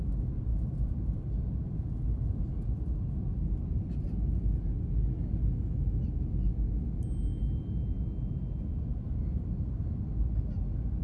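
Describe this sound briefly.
Steady low rumble of cabin noise inside a Boeing 737-800 airliner on approach to land: airflow over the fuselage and the CFM56-7B engines running.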